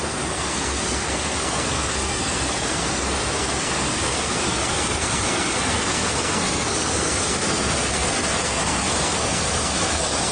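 Steady rush of a mountain waterfall cascading over boulders, growing gradually louder near the end.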